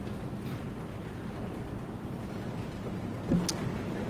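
Steady background hiss of room noise through the courtroom sound system, cutting in with a click. A brief knock and a sharp click come near the end.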